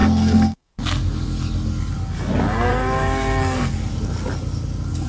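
Cattle mooing twice: a short moo right at the start and a longer, fuller moo about two seconds in.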